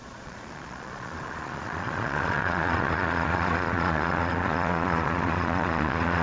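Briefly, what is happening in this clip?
Steady outdoor rushing noise on a camcorder's microphone.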